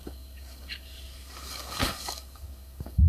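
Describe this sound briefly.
Bulldog puppy shifting on a plastic-backed puppy pad and pushing against a latex pig toy.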